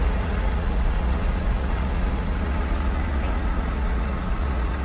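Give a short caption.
Tractor diesel engine running at a steady, even speed.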